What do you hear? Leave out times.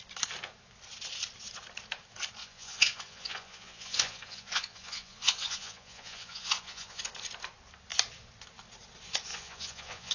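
Green cardstock, pleated into narrow segments, being creased tightly by hand: irregular crinkling with sharp crisp clicks of the paper as each fold is pressed down.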